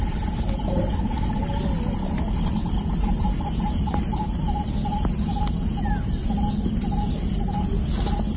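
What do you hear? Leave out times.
Steady high-pitched insect chorus, crickets shrilling without a break.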